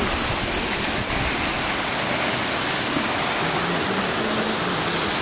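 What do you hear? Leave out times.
Steady rush of a shallow mountain stream running fast over rocks.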